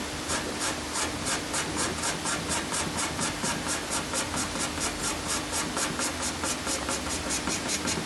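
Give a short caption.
Graphite pencil hatching on drawing paper.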